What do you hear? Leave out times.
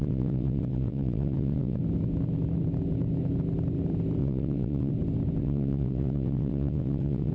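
Boeing 747-400's General Electric CF6-80C2 turbofan engines heard from inside the cabin, running at a steady low thrust as the jet rolls slowly on the ground, with no spool-up. Loud, even rumble with a few steady hums.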